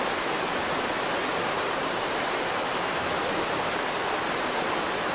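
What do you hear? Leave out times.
Mountain stream rushing over rocks: a steady, even wash of water noise with no break.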